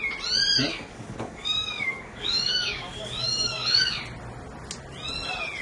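Repeated high-pitched animal calls, about six in all at roughly one a second, each rising and then falling in pitch.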